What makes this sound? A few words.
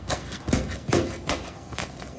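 slime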